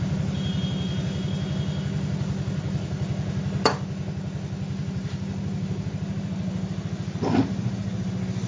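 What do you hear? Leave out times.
Steady low electrical hum from the Samsung top-load washer's powered drain motor, held fully pulled in during a spin test.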